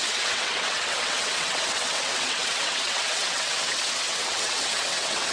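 A whole fish deep-frying in a steel wok of hot oil: a steady sizzle of bubbling oil.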